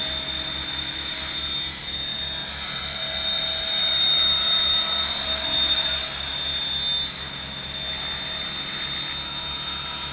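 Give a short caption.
Logo 600 electric RC helicopter flying passes.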